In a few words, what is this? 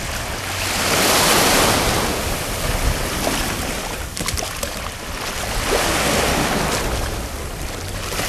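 waves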